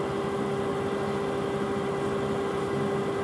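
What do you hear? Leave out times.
Double-decker bus idling at a stop: a steady engine drone with a constant whining hum over it.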